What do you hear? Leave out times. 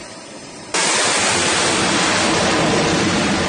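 Jet engine roar on an aircraft carrier's flight deck, from F/A-18 fighters launching.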